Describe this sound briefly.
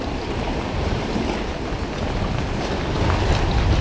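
Steady wind and sea-surf noise.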